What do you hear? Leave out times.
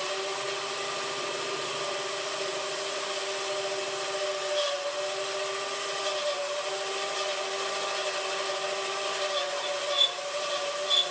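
Handheld electric power tool spinning up and working on the steel rivets of a vehicle chassis frame. Its whine dips in pitch again and again under load, with scattered sharp clicks.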